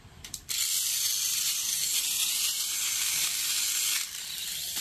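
Mini 4WD Hurricane Sonic toy car: a couple of clicks as it is switched on, then its small electric motor and gears running with a steady high-pitched whir as the wheels spin freely in the hand. The whir drops a little about four seconds in.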